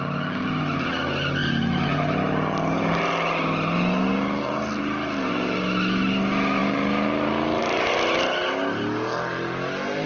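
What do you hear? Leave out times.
Pickup truck doing a burnout: the engine is held at high revs while the rear tyres spin and squeal on concrete.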